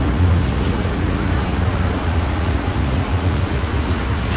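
A steady low mechanical hum over a constant noisy background.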